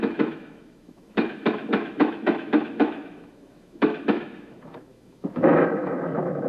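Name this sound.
door knock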